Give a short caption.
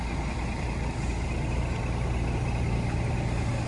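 Scania P420 truck's diesel engine idling steadily, growing gradually louder.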